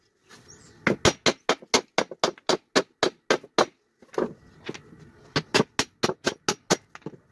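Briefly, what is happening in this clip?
Claw hammer striking a wooden pallet again and again, knocking its boards loose from the blocks: sharp wooden knocks in quick runs of several blows with short pauses between.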